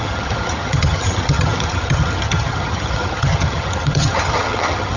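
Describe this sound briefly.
Typing on a computer keyboard: irregular keystrokes, some singly and some in quick runs of two or three.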